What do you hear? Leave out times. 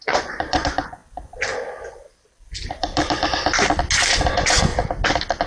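Footsteps crunching over debris on a littered floor.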